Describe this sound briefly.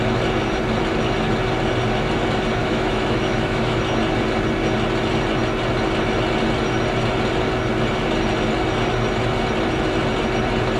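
Citizen M16 CNC Swiss-type lathe running, a steady machine hum with a constant low tone.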